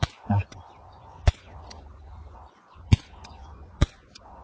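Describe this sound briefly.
.22LR rimfire rifle with a 28-inch Green Mountain stainless bull barrel on a 10/22-pattern receiver, firing Lapua Long Range rounds in a quick string. Each shot is a sharp, light crack.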